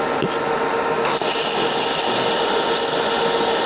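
A DC TIG welding arc from a Longevity Innovator 255i, set at about 127 amps, is struck with high-frequency start about a second in and then burns with a steady hiss as a small bead is run on a steel sprocket and galvanized washer. A short click comes just before the arc starts.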